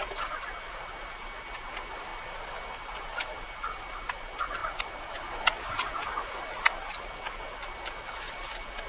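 Dry twigs and branches snapping and clicking as a brush pile is pulled apart by hand: scattered sharp cracks at an irregular pace, two louder ones a little past the middle.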